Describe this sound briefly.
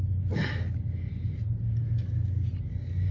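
Brake pads and their metal hardware clicking and knocking as they are fitted by hand into a front brake caliper bracket.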